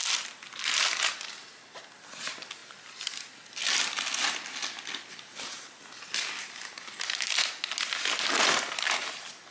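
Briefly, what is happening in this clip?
Rustling and crinkling of a fabric backpack being packed by hand, in irregular bursts as its pockets are opened and items pushed in.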